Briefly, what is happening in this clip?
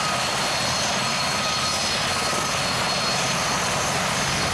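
A pair of Westland Gazelle HT3 helicopters flying a display.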